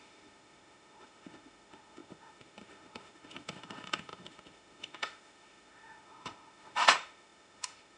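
Plastic housing of a GHD 5.0 hair straightener being handled on a workbench: scattered light clicks and rustles, then a sharp clack about seven seconds in as the arm is set down, with a smaller click just after.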